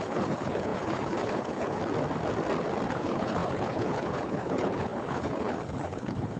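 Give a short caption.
Wind rushing over the microphone of a phone held out on a moving motorcycle, a loud steady rush with vehicle and road noise beneath it.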